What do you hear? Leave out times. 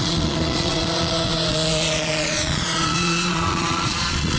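SAB Goblin Fireball electric RC helicopter in flight.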